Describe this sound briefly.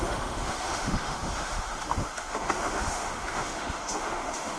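Wind buffeting the microphone on the open river, a low, uneven rumble over the wash of water.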